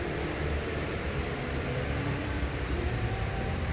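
Box truck engine running with a steady low rumble as the truck drives slowly through deep floodwater, with the water churning and washing around its wheels.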